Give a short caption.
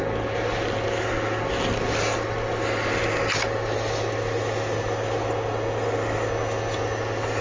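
Steady low machine hum, with three brief crackles from the paper backing being peeled off an adhesive magnetic sheet.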